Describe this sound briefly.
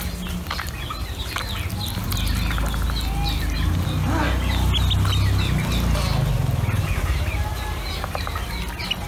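Pekin ducklings peeping softly in scattered short, high calls as they swim together in a tub of water.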